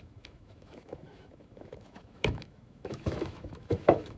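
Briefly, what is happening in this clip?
Handling noises from a sneaker unboxing. A cardboard shoebox is opened.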